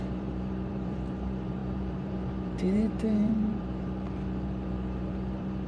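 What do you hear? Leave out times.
Steady low mechanical hum of an indoor appliance.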